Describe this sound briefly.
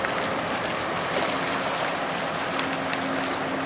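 Steady low engine drone from a passing container ship and its escort tug, over a wash of moving water.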